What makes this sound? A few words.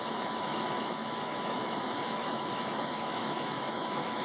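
noise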